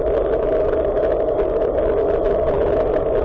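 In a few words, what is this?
wind noise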